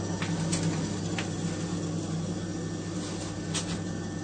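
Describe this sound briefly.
Vaillant gas condensing wall boiler running, its combustion fan and burner giving a steady hum.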